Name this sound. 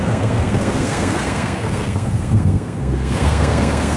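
sea waves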